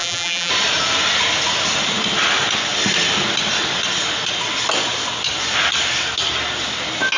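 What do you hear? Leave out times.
A screwdriver clicking and tapping against metal in an Iseki tractor's front axle gear housing.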